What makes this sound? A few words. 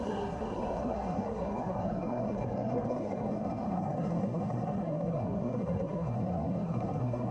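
locomotive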